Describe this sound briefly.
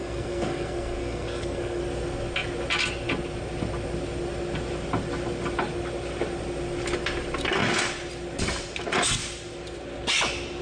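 Scattered metal clicks and knocks as a rear brake caliper bracket and pads are handled and fitted onto the wheel knuckle, over a steady background hum.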